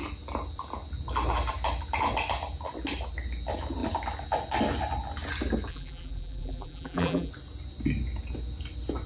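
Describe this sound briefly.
Close-miked eating of chocolate cake: quiet chewing and mouth sounds, with a few sharp clicks of a fork.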